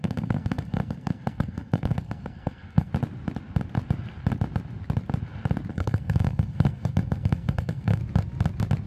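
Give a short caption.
Aerial fireworks in a finale barrage: many shells bursting over one another in rapid, dense bangs and crackle.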